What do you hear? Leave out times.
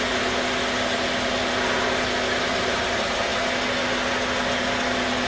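HHO electrolysis cell fizzing steadily as its electrolyte gives off gas, over a steady low electrical hum.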